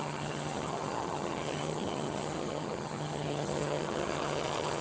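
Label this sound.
jet engine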